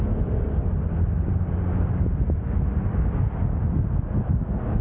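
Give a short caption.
Toyota Land Cruiser 70 driving at road speed: steady engine and road noise that jumps suddenly louder.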